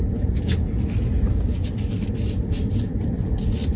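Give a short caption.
Ford F-150 Lightning electric pickup rolling slowly over rough grassy ground, heard inside the cabin: a steady rumble of tyres and suspension with no engine note, dotted with scattered light clicks and ticks.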